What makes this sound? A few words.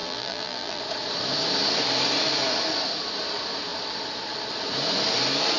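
car engine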